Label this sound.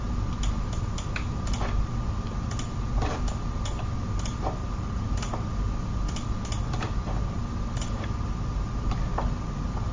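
computer mouse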